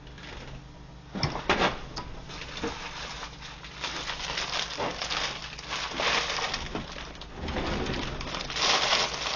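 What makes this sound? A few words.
plastic bag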